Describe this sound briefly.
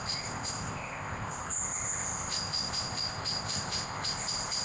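A small songbird repeating short, rapid, high-pitched trilled phrases, one after another with brief gaps, over a steady low rush of background noise.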